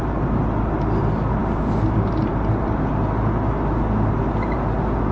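Steady low cabin roar of an Airbus A330-343 in flight, heard from inside the cabin behind the wing: the drone of its Rolls-Royce Trent 700 turbofan engines mixed with the rush of air past the fuselage.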